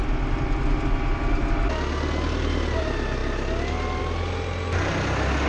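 Deutz-Fahr Agroplus 85 tractor's diesel engine running while the tractor moves, heard in a few short cuts that change the sound abruptly about two and five seconds in. Between those cuts a faint whine rises and falls in pitch over the engine.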